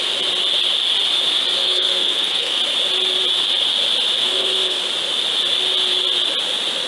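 Steady hiss picked up by a GoFish Cam underwater camera sealed in its housing at depth, with a faint low hum that repeats about every second or so.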